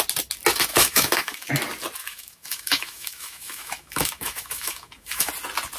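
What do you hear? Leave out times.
Thick packaging around a mailed comic being unwrapped by hand: irregular crinkling and rustling with some tearing.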